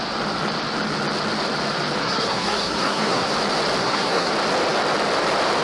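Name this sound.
roller coaster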